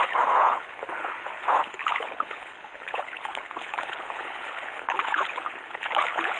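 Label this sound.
fish splashing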